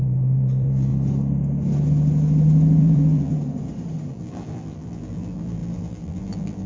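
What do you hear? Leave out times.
Hino truck diesel engine running while its inline injection pump is being adjusted.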